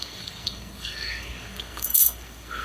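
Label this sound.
click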